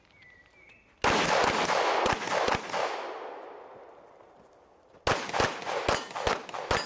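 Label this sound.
pistol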